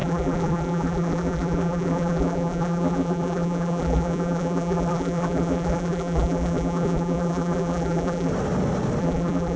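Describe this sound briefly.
A car driving at a steady speed, heard from inside the cabin: a constant low rumble of engine and tyres on asphalt.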